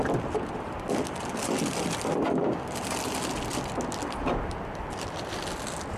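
Plastic bag crinkling and small plastic parts clicking as a bag of coolant-funnel adapters is picked up and handled, loudest about one to two and a half seconds in.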